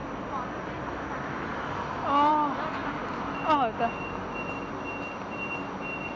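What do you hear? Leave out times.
Steady street traffic noise at a tram stop.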